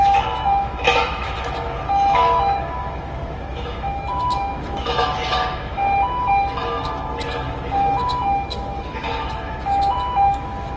Crane and work noises at floating dock, Dunkerque, France - MOTU traveller Mk3, Rode NT-2A